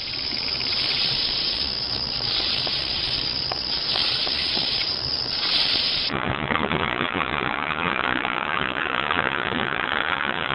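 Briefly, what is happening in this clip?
Steady hissing noise of outdoor field sound throughout.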